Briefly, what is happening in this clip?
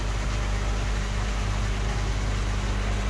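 Steady machine hum under an even hiss.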